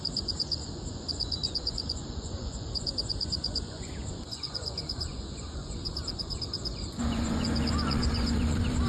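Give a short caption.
Insect chorus: a steady high-pitched drone with rhythmic pulsed chirping trills, and a few short bird calls.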